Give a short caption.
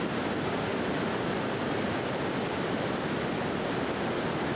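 Steady, even rushing noise, like running water, with no rhythm or pitch.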